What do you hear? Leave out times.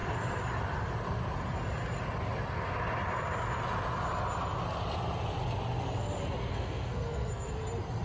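Distant road traffic.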